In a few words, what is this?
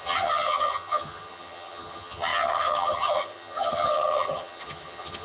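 turkey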